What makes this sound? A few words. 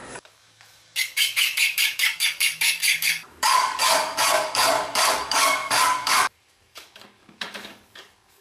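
metal file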